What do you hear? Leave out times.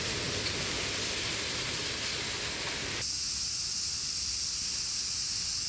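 Lamb slices with bean sprouts and onions sizzling steadily on a cast-iron jingisukan grill pan over a gas stove.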